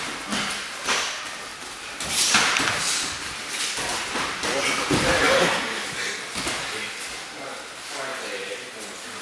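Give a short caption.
Full-contact karate sparring: irregular thuds of punches and kicks landing and feet striking the mats, with voices shouting at times.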